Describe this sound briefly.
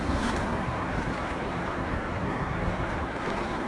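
Steady rush of river water spilling over a low weir.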